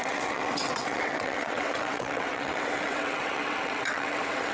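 A handful of light, sharp taps and clicks, as a hand handles a plastic serving plate and bowls, over a steady low hum and hiss.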